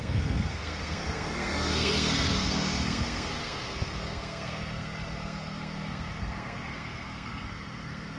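A road vehicle passing by, its sound swelling and fading about two seconds in, over a steady low engine hum.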